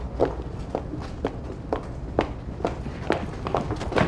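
Footsteps of two people walking on a hard street surface, about two steps a second.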